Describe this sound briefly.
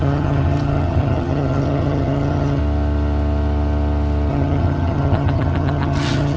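Wood chipper's engine running steadily at a constant speed.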